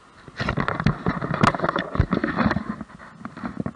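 Handling noise from a hat-mounted action camera just switched on: a rapid jumble of knocks, clicks and rubbing on the camera body and its microphone. It thins out to a few scattered knocks after about three seconds.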